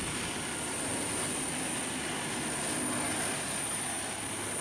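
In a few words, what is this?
passenger train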